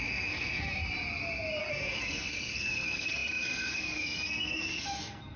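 JR East E235-series Yamanote Line electric train pulling into the platform and slowing. A high, steady wheel squeal wavers slightly in pitch, while a whine falls in pitch over the first two seconds as the train brakes. The sound drops away about five seconds in.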